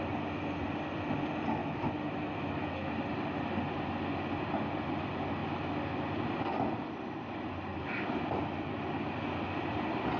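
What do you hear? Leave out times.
XCMG XE370CA crawler excavator's diesel engine running steadily under working load, with a steady whine over it and a few short knocks as the boom and bucket work in sand.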